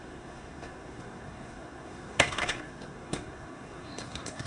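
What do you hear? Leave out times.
Trading cards being handled and flipped through.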